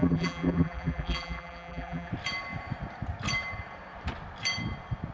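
Level crossing warning bell striking about once a second, each strike ringing out and fading, as the crossing barriers come down for an approaching train.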